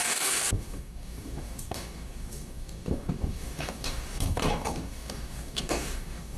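A cordless brushless drill/driver whirs briefly, driving a receptacle mounting screw into the plastic electrical box, and stops just under half a second in. Then come scattered clicks and knocks as the receptacle and its plastic cover plate are handled and pressed into place on the wall box.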